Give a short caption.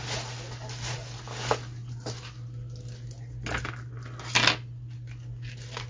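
Shopping bags and packaging crinkling and rustling as craft purchases are taken out, in irregular handling noises with a few sharper crackles.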